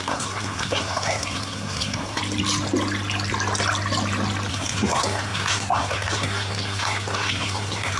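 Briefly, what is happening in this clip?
Water pouring from a pipe into a fish tank, a steady splashing trickle, with sharper splashes now and then as tilapia feed at the surface. A steady low hum runs underneath.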